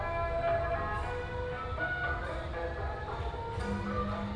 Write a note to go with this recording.
Festivals, Walking on the road, Variety show, Keelung Mid.Summer Ghost Festival